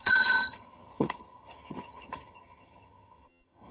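A steel hand tool put down on tarmac, giving one short, bright metallic ring, followed by a duller knock about a second in and a couple of faint knocks.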